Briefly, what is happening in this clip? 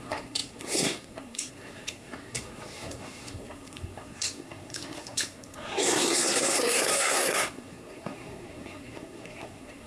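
Close-miked noodle slurping and chewing while eating jjamppong.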